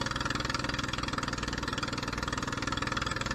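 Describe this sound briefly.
Outrigger fishing boat's engine running steadily under way.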